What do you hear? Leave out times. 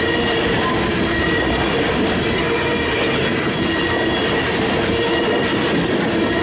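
Freight train tank cars rolling past at close range: continuous wheel-on-rail noise with a steady high-pitched wheel squeal, and occasional clicks as wheels pass over rail joints.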